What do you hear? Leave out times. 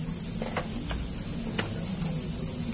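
Scattered light clicks and taps, about eight of them.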